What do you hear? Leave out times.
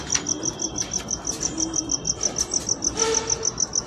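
A cricket chirping in a steady, rapid, high-pitched trill that never stops.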